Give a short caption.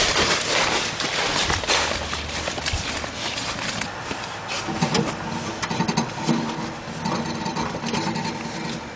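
Footsteps and rustling of a person walking outdoors, with scattered clicks and knocks.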